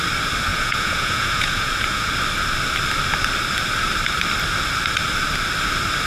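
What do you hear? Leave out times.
Swollen, muddy floodwater pouring over a weir and churning below it: a steady rushing noise, with scattered sharp ticks throughout.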